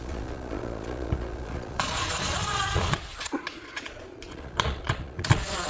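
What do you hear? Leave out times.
Power drill running in short bursts into the wall at the TV mount bracket, amid many clicks and knocks of hardware being handled.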